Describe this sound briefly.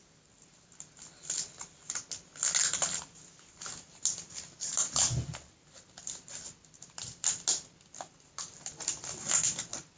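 Irregular crinkling, rustling and clicking of a foil booster-pack wrapper and trading cards being handled, with a few louder crackles along the way.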